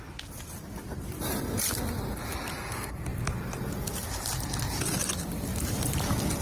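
Dry leaves and garden vegetation rustling and crackling, with a few sharp clicks and a louder rustle about one and a half seconds in, over a low background rumble.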